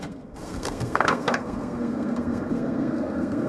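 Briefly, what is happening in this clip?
Bristle-free grill brush scrubbing the grill grates in a run of quick scraping strokes, pausing.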